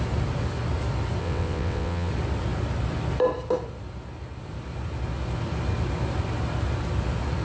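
Steady low rumble in a kitchen, with two quick ringing metallic clinks of cookware about three and a half seconds in.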